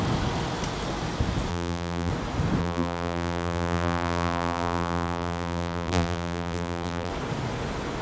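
Steady street traffic noise, with one sharp knock about two-thirds of the way through.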